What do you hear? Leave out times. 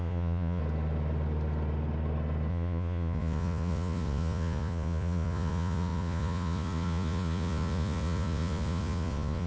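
Diesel engine of a Kioti DK40se tractor running steadily under load, driving a PTO stump grinder, heard from inside the cab. Louder stretches of hissing noise come and go.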